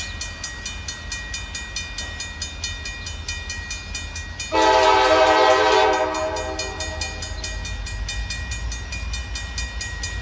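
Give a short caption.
A CSX freight train's tank cars roll past with their wheels clacking over the rail joints.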